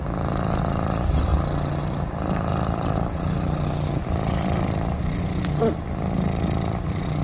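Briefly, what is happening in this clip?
Maine Coon kittens purring faintly, the purr swelling and easing with each breath.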